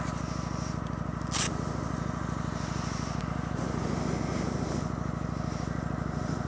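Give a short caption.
Motorcycle engine idling steadily at a stop.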